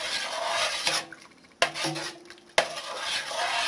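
A metal spoon stirring broth in a stainless steel pressure cooker pot, scraping along the inside. Two sharp clinks of metal on the pot come about a second apart near the middle, the first leaving a brief ring.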